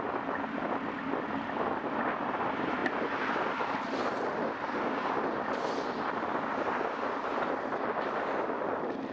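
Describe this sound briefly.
Steady rush of wind over the microphone and tyre noise from a moving bicycle on asphalt, with a low hum throughout.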